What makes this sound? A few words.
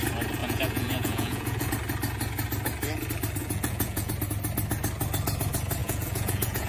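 motorcycle engine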